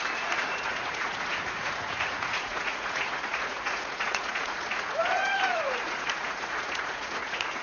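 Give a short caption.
Audience applauding steadily and warmly, with scattered voices calling out and whooping above the clapping.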